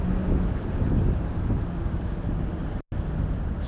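Steady low rumble of wind buffeting a handheld phone's microphone outdoors, with street traffic noise behind it. The sound cuts out for an instant about two and a half seconds in.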